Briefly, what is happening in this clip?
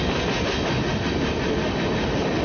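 Diesel freight locomotive's air horn blowing for a grade crossing: the tail of one blast.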